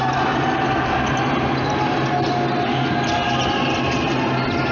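Basketball game sound in a sports hall: the ball dribbling on the wooden court and sneakers squeaking, over a steady hum of voices and shouts.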